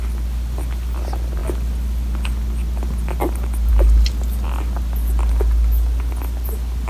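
Newborn Great Pyrenees puppies suckling at their mother: soft wet smacking clicks scattered throughout, with a few faint short squeaks, over a low steady hum. There is a brief low rumble about four seconds in.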